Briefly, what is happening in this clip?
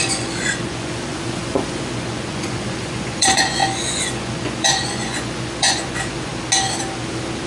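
Sparrows chirping.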